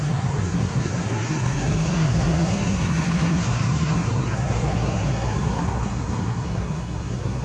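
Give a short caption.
Motor engine running steadily: a loud low rumble under an even hiss.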